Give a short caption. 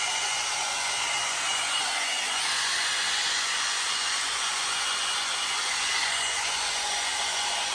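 IKOTE hot-air dryer brush running steadily: an even rush of blown air with a faint high motor whine.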